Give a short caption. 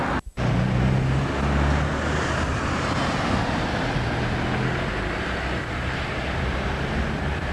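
Road traffic noise: a steady rumble and wash of passing cars along the road.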